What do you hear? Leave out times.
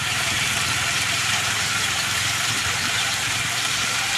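Chickens clucking with short high chirps, with a few light knocks of a metal ladle against a pan.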